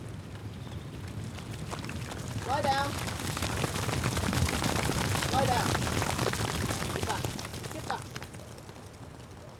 Saint John's Castlerigg and Wythburn, Cumbria, UK - Herdwicks galloping
This is the sound of Pam Hall's Herdwick flock galloping through an open gate. The Herdwick is a hardy breed of sheep with sturdy legs and a strong, characterful fleece. Herdwicks are great jumpers and are difficult to secure within a field; they are the very colour of the stones and rocks and becks and grey skies that comprise the Cumbrian landscape. Herdwicks also have an incredible feeling for their home. Raised often on common lands, they are described by farmers as being "hefted" to their hill. What this means is that they never forget the place where they grew up as a lamb, and as an adult sheep, they have a powerful instinct to return there. In interviewing Cumbrian farmers, I heard many stories of Herdwick sheep that died in the process of trying to return home. There is something very strong and determined about this breed of Lakeland sheep, and I fancy you can hear it in the thundering sound of their hooves as they move in a herd through an open gate, together.